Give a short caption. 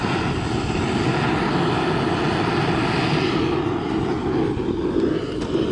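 Handheld gas torch blasting its flame into a bowl of charcoal briquettes to light them, a loud, steady rushing noise.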